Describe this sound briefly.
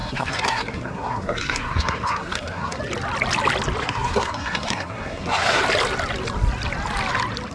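Shallow sea water sloshing and lapping close to the microphone, with low rumbling surges a few times, and faint chatter of people in the distance.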